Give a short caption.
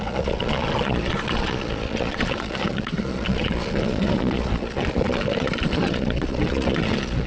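Mountain bike riding fast down a dirt forest trail: knobby tyres rolling and skipping over dirt, roots and rocks, with the bike rattling and clattering constantly. A low rumble of wind buffets the camera microphone.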